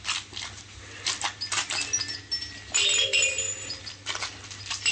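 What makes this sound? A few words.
puppy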